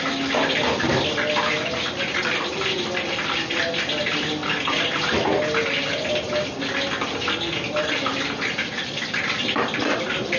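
Steady, water-like hiss of broth simmering in a wok over a gas burner, with a sharp knock about a second in and two clacks near the end as a plate is set down on the counter.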